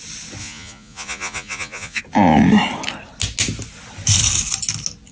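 Black marker tip scratching on paper in short strokes while colouring in a drawing's hair. A brief voice sound comes about two and a half seconds in, followed by two sharp clicks.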